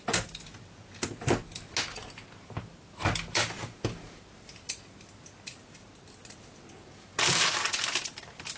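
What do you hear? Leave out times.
Irregular small clicks, taps and scrapes of hands and a small screwdriver working on a 1:18 RC car's plastic chassis and aluminium hub parts while screws are tightened.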